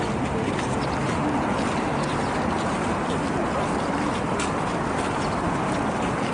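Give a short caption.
Steady outdoor street noise while walking, with faint footsteps on stone paving.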